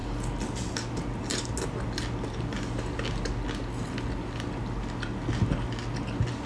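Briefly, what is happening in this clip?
A person chewing a bite of raw cucumber close to the microphone: many small, crisp crunching clicks, over a steady low hum.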